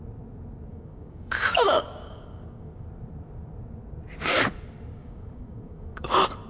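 A young man crying: three choked sobs, gasped breaths about two seconds apart. The first is the loudest, with a falling pitch.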